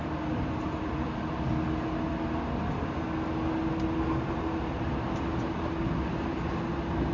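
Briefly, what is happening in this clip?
Running noise inside the cabin of a JR 185 series train: a steady rumble of wheels and motors with a constant hum, heard in a tunnel.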